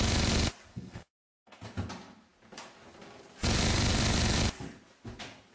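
Two bursts of automatic gunfire, each about a second long and distorted from being so loud. The first cuts off just under half a second in and the second starts about three and a half seconds in, with a few scattered knocks between them.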